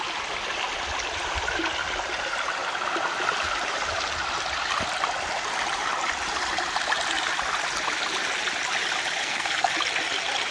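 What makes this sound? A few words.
stream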